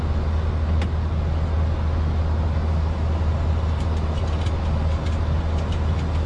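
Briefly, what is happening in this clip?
Boeing 737 flight deck noise during the climb after takeoff: a steady rush of airflow over a constant low drone.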